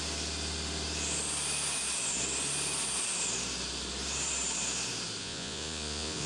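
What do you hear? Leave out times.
Toyota Hilux 2.8-litre turbo-diesel engine running with a check-engine fault in reduced-power mode.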